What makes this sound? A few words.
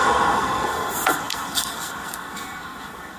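ambient noise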